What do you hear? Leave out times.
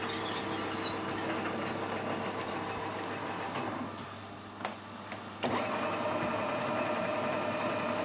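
Metal lathe running while it machines an aluminium spacer.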